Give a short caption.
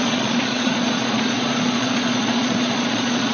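60-watt LaserPro laser engraver running: a steady hiss of air and fans over a low hum.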